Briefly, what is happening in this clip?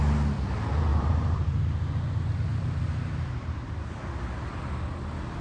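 Cars driving one after another close past, engines and tyres on the road.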